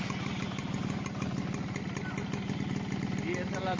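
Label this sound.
motorcycle engine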